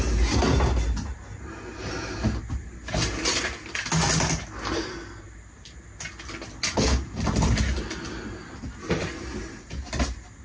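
Irregular clicks, taps and short scrapes from a tape measure and pencil being handled on a pine board while measuring and marking.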